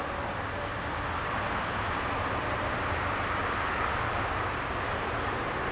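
Boeing 787's GEnx turbofan engines running as the airliner turns onto the runway: a steady rushing jet noise that swells slightly midway.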